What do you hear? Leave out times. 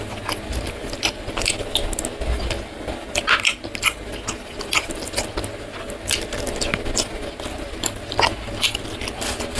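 Close-miked chewing and biting of fried food eaten by hand, with many short crunches and wet mouth clicks.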